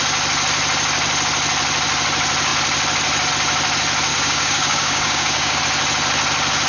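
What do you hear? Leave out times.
Large band sawmill running steadily, its blade cutting lengthwise through a teak log, a loud continuous machine drone.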